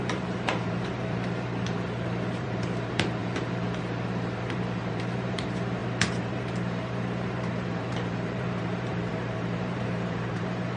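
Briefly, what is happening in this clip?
Steady low hum of a rolled-ice-cream machine's refrigerated steel pan, with scattered light clicks and scrapes as metal spatulas spread and smooth ice cream on the cold plate.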